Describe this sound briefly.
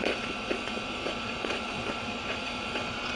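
Eating sounds: chewing, and a few short sharp clicks and taps as fingers pick at a plate of grilled fish.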